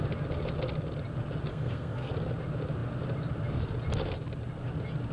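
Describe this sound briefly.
Steady low drone of a bus's engine and road noise heard from inside the passenger cabin.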